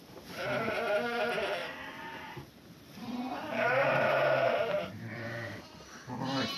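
Sheep bleating, a ewe with her newborn lamb just after lambing: several long, wavering bleats, the loudest about three and a half seconds in.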